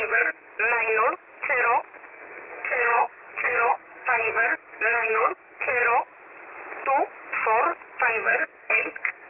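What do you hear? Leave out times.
Shortwave number station E11 heard through a web SDR receiver.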